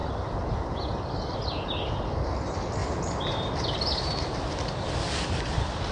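Steady low rumble of wind on the microphone, with a few short bird chirps about half a second in and again around three and a half seconds in.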